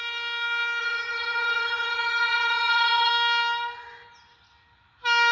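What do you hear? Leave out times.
Locomotive horn of an unseen train sounding long steady blasts on one pitch.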